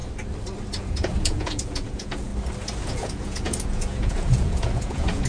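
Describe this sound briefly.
Yurikamome rubber-tyred automated guideway train running, heard from inside the cabin as it pulls away: a steady low rumble with scattered clicks and rattles.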